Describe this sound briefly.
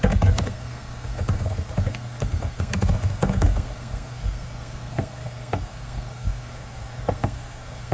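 Computer keyboard being typed on.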